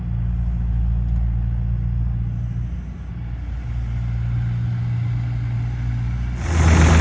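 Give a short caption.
Tractor engine running steadily while towing a box grader over turf, its sound weakening as the tractor pulls away.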